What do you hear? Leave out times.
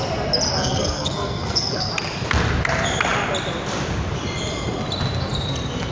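Basketball game on a hardwood court: sneakers squeaking in many short, high chirps while a basketball bounces.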